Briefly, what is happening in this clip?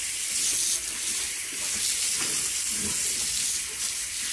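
Hose spraying a strong jet of water over pigs and a concrete pen floor.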